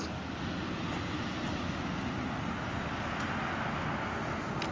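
Steady outdoor background hiss, even and unchanging, with a few faint ticks.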